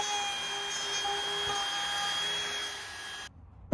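Compact trim router with a keyhole bit running with a steady high whine as it cuts a keyhole slot in the back of a wooden carving. The whine cuts off suddenly about three and a half seconds in, and a single sharp knock follows just before the end.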